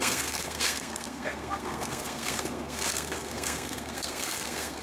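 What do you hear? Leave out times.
Footsteps crunching through dry undergrowth and leaf litter, with irregular crackles and snaps.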